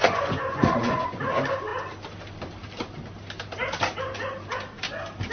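Dogs whining and barking, with scattered clicks and knocks as a box is handled.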